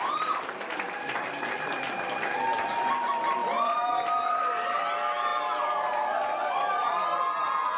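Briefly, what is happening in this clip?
Small audience cheering and whooping, with clapping: many voices hold long, high calls that overlap throughout.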